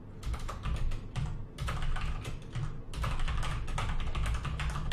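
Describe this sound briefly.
Typing on a computer keyboard.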